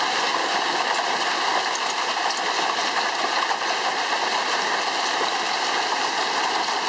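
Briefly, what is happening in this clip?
Heavy hailstorm: hailstones and rain pelting down on a lawn and backyard play equipment, a dense, steady, loud clatter without let-up.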